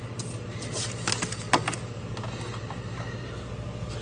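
A few light, scattered taps and clicks as a card is set on a small wire stand on a wooden tabletop, over a steady low hum.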